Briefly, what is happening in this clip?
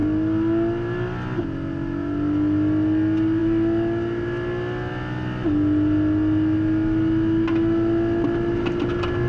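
A 2022 Porsche Cayman GT4's naturally aspirated flat-six, heard from inside the cabin, pulling hard on track.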